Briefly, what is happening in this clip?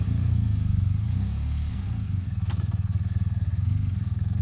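Motorcycle engines idling steadily.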